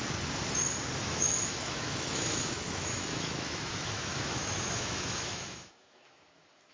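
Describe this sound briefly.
Steady outdoor street ambience: a low rumble of road traffic with a few faint high chirps.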